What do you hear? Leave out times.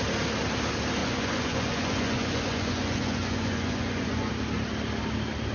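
Electric drum wood chipper running: a steady low machine hum under loud, even noise.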